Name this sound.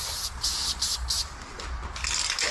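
spray can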